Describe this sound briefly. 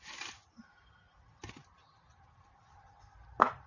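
Irregular knocks and clatter of a plastic garden pressure sprayer and container being handled and set down on gravel.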